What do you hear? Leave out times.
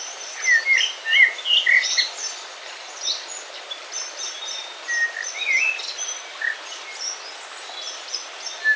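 Several birds singing over the steady rush of a small forest stream, its low rumble filtered out. Rows of quick high chirps run through it.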